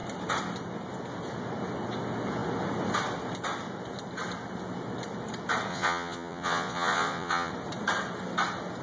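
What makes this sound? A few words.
clothes hangers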